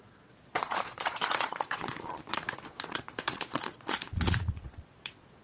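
Shiny plastic blind-bag packaging crinkling as it is picked up and handled, a run of crackles from about a second in until near the end. A low thump comes near the end.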